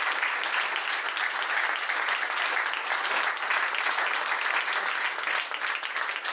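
A crowd in a small room applauding steadily, many hands clapping at once.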